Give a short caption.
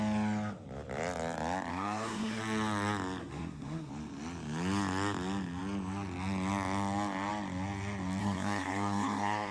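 Radio-controlled aerobatic airplane's engine and propeller working through aerobatics, the pitch rising and falling with throttle changes and passes.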